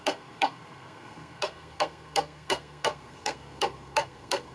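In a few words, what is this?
hand tool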